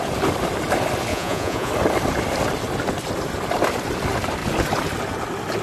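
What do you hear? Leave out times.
Wind buffeting the microphone in uneven gusts, over water sloshing against a small boat's hull.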